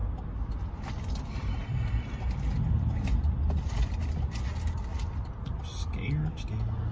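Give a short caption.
Car cabin noise on the move: low engine and road rumble that swells and eases several times, with scattered small clicks and knocks.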